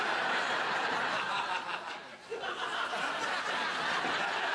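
Sitcom studio audience laughing. The laughter eases briefly a little past two seconds in, then picks up again.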